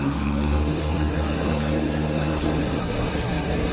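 Honda CBR sport bike's engine running at a steady cruise through town, heard from the rider's position with wind noise over the microphone; the engine note shifts about three seconds in.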